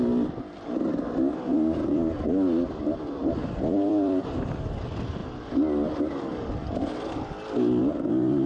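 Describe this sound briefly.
Enduro motorcycle engine under hard riding, revving up and down over and over as the throttle is worked and the gears are changed.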